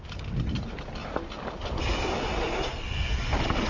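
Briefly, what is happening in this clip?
Propain Tyee mountain bike riding fast over a dirt jump trail: tyres rumbling on the dirt and the bike rattling.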